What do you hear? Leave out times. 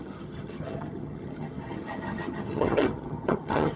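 Kitchen knife slicing a raw fish fillet on a plastic cutting board.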